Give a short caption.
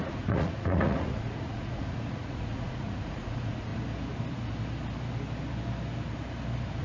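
Kitchen prep on a wooden cutting board.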